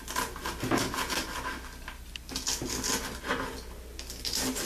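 Knife cutting crispy fried bacon on a cutting board: irregular small crunches and light taps of the blade against the board.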